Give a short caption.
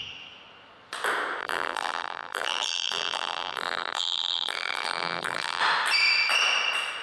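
Table tennis ball struck back and forth in rallies: quick, sharp clicks off the rackets and the table, each with a short, high ringing.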